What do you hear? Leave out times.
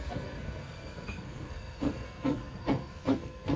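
Sierra Railway No. 3, a 4-6-0 steam locomotive, working along the track with a steady hiss of steam.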